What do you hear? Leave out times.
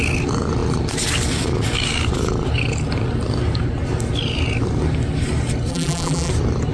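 A domestic cat purring steadily, close to the microphone, while it is stroked.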